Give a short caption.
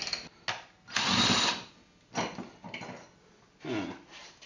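A cordless drill-driver drives a lag screw through a steel wall bracket into a stud.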